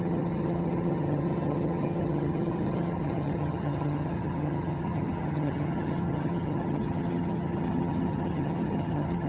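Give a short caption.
Steady engine hum and tyre and road noise of a moving vehicle, heard from inside the cabin.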